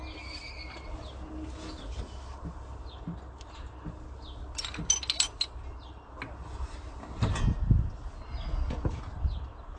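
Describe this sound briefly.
Scattered metallic clinks and knocks at irregular intervals as rocker arms and pushrods are unbolted and lifted off the cylinder head of a Dodge 318 V8, over a low steady rumble.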